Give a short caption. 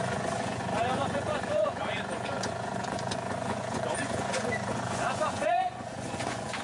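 Trials motorcycle engine running and being revved.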